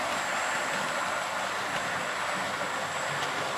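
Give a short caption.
Hornby 00 gauge LNER P2 model locomotive and its four model coaches running steadily past on the track: an even rolling noise of the motor and the wheels on the rails.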